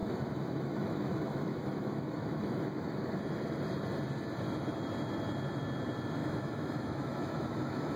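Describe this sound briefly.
Helicopter in flight heard from inside the cabin: a steady, even drone of engine and rotor noise.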